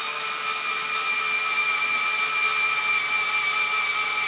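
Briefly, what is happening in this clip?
Electric motors and plastic gear trains of a Lego Technic 42100 Liebherr R 9800 excavator whining as the boom and bucket move. The whine starts after a short pause and runs steadily with its pitch slowly sinking.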